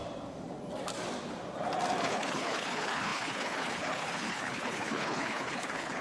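Spectators applauding: the clapping swells about one and a half seconds in and holds steady.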